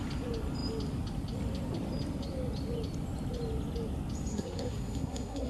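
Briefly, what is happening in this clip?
A dove cooing over and over in short phrases of soft, rounded notes, over a steady low rumble. Faint high chirps of small birds sound above it.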